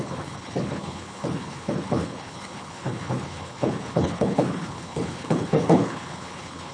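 Soft, irregular taps and knocks against a touchscreen display's glass, about three a second, as a hand works on the screen.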